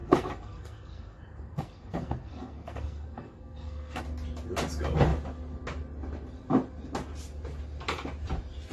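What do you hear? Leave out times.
Plastic back casing of a flat-screen TV being handled and shifted on a wooden plank floor: irregular knocks, clicks and scrapes.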